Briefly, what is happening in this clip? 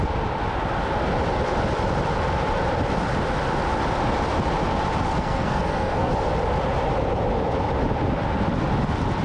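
Steady rush of wind on a moving action camera's microphone, mixed with the roll of longboard wheels on asphalt at downhill speed.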